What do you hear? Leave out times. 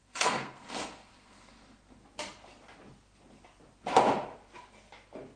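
Gray plates of a scale-model diorama kit being slid into place and handled, with a series of scraping knocks, about half a dozen.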